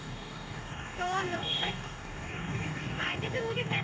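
Busy street ambience: a steady bed of traffic noise, with high-pitched voices calling out nearby, once about half a second in and again near the end.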